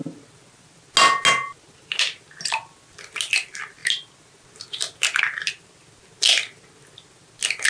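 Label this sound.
water tap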